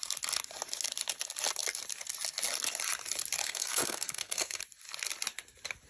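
Foil trading-card pack being torn open and crinkled by hand: a dense crackle of wrapper noise, loudest in a crunch about three and a half seconds in, that dies down in the last second or so.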